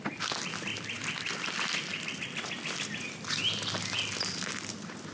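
Footsteps crunching through dry leaf litter on a woodland path, with birds calling; one high steady note lasts a couple of seconds, followed by a rising call about three and a half seconds in.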